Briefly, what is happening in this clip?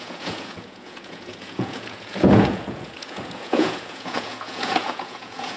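Crinkling and rustling of a plastic trash bag being stuffed with crumpled wrappers, irregular crackles throughout.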